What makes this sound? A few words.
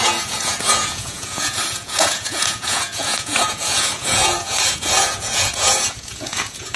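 hoe scraping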